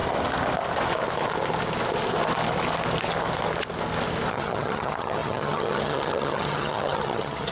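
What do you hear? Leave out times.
Dodge Ram 1500 V8 pickup's mud-caked tyres churning through soft wet mud and gravel, with a steady crackling spatter of mud and stones and a few sharp clicks.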